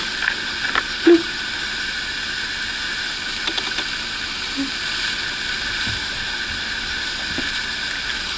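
Steady hiss of room noise, with a few light taps in the first second and one short, louder blip just over a second in.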